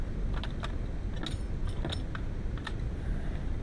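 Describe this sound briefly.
Ratchet wrench clicking as it turns the forcing screw of a puller on a VW Passat B4 steering column.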